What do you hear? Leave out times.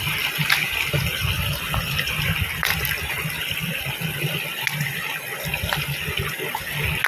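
Shallow stream trickling over rocks.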